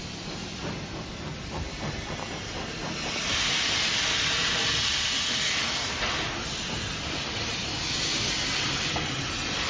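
Small steam tank locomotive moving slowly, steam hissing from its cylinders over a low rumble. The hiss swells loudly about three seconds in, eases, then rises again near the end.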